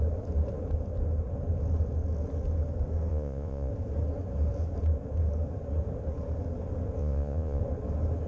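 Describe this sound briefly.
Wind buffeting a GoPro's microphone on a moving bicycle: a steady low rumble.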